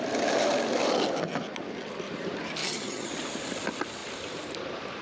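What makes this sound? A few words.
fishing reel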